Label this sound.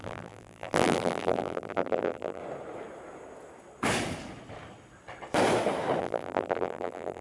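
firework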